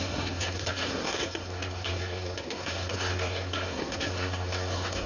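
Handheld camera handling noise: faint rustling and scattered light clicks over a low steady hum.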